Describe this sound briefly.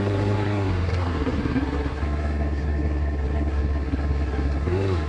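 TVS Apache RR 310's single-cylinder engine running while the bike is ridden slowly. Its note holds steady.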